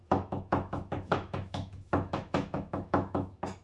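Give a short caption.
Cleaver chopping on a wooden cutting board, mincing meat for laab.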